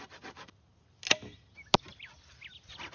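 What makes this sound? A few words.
wood chopping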